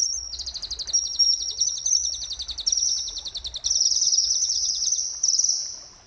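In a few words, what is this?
songbird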